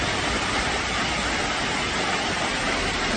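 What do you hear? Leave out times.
Rocky stream rushing over small cascades: a steady, even rush of water.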